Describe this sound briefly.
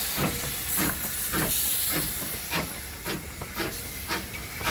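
Steam locomotive No. 828, a Caledonian Railway 0-6-0, starting away.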